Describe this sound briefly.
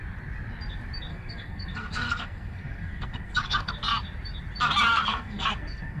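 Geese honking.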